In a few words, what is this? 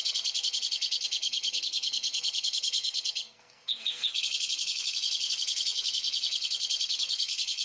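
bird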